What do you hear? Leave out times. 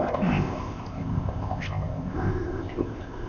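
Water sloshing and splashing as a person wades through a flooded brick-lined mine tunnel, with irregular splashes and knocks throughout.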